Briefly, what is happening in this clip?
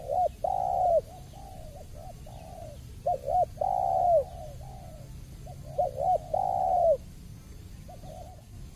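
Spotted dove (tekukur) cooing.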